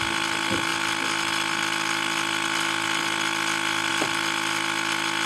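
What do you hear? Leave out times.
Steady electrical buzz from a 2006 Ford F-250 6.0 diesel with the key on and the engine not running.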